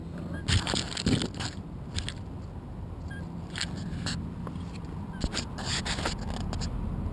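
Sharp taps, knocks and scraping close to the camera, bunched about half a second in and again around four and a half to five and a half seconds in, as a juvenile American robin forages on gravel beside it and the camera is jostled.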